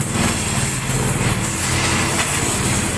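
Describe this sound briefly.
Oxy-acetylene torch flame hissing steadily as it melts a brake shoe for use as filler on an aluminium crankcase, over a low steady hum.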